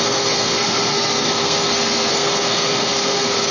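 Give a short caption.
Delta wood lathe running steadily with a constant motor hum.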